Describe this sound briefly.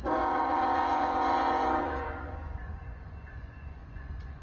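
Lead locomotive BNSF 7950's air horn sounding the grade-crossing signal, two long blasts, a short one.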